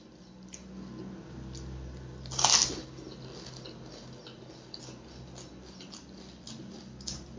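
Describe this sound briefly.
Close-up eating of pani puri: wet crunching, chewing and mouth clicks.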